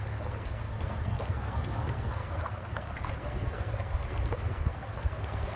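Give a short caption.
Boat motoring through moving water: a steady low engine hum under water rushing and gurgling along the hull, with small crackles and splashes.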